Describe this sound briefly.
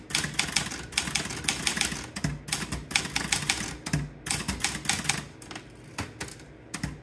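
Erika Daro manual portable typewriter being typed on: type bars striking in quick runs of keystrokes.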